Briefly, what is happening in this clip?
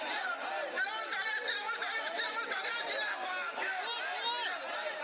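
Crowd chatter: many people talking at once close around the microphone, a dense, steady babble of overlapping voices.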